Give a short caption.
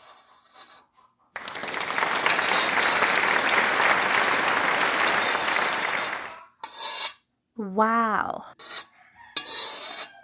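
Food scraped and slid from a metal pan onto a ceramic plate, with scattered clinks and scrapes.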